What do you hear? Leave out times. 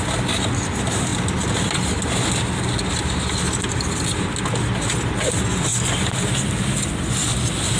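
Hands working wires and plastic parts at a car's under-dash fuse panel: a handful of small, sharp clicks and taps.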